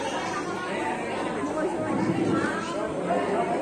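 Indistinct chatter of several voices mingling, with no words standing out.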